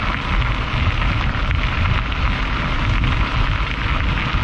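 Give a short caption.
Steady rushing wind and travel noise with a heavy low rumble, unbroken throughout, as of wind buffeting a microphone on the move.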